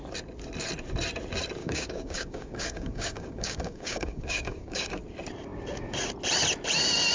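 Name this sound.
drill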